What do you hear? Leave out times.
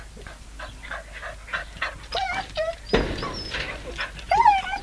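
Guinea pigs squeaking and chirping in many short, quick calls.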